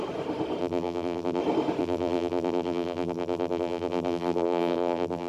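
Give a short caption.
Passenger train running along the track at about 77 km/h, heard from the rear end of the last coach: a steady noise of steel wheels on the rails, with a few faint clicks.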